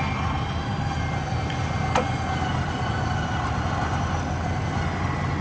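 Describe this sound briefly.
Pickup truck's engine running steadily while its front-mounted winch runs under load, a thin wavering whine over the engine drone, as the winch pulls the truck up a muddy bank.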